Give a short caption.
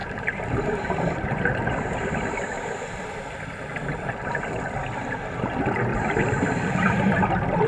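Underwater ambience of a scuba dive.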